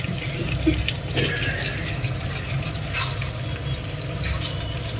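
Masala and paneer cubes bubbling and sizzling in a kadhai, with a few clinks of a slotted metal ladle against the pan as it is stirred, over a steady low rumble.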